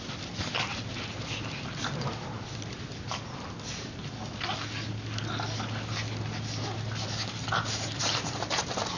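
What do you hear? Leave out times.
Several small dogs playing in snow: crunching and scuffling through the snow, with a few brief dog vocalizations.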